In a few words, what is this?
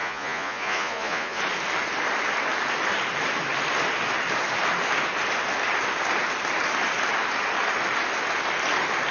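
audience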